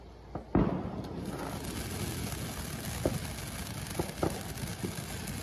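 A sharp bang about half a second in, then a ground fountain firework hissing steadily as it sprays sparks, with a few small pops and crackles.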